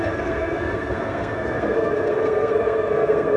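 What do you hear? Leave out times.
Freight cars rolling past on the rails: the continuous rumble of wheels on track.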